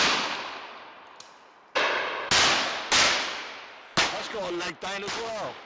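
Shotgun shots at driven pheasants overhead, about five in quick succession over four seconds, each with a long rolling echo off the woods. A voice calls out briefly after the last shot.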